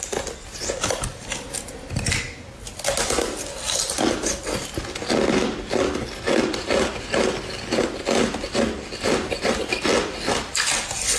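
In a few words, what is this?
ice crunching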